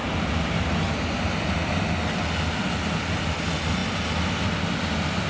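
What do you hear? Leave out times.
New Holland CX combine harvester running under load, with its eight-row Geringhoff corn header cutting standing maize. The engine and threshing machinery give a loud, steady drone.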